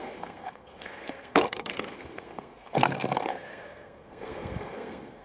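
Broken parts and canopy of a crashed HK450 RC helicopter knocking and scraping on a wooden table as they are handled and set down, in two short bursts of clatter about one and a half seconds in and about three seconds in.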